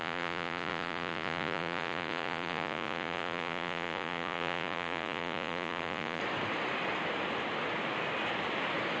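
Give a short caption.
Heavy, steady downpour of typhoon rain falling on a corrugated metal roof. It is rain alone, with no wind.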